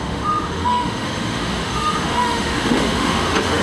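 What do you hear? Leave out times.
Fukui Railway 610-series tram pulling away from the stop and passing close by, its motors and wheels rumbling over the street track.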